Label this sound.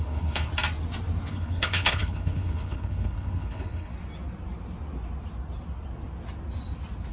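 wire handling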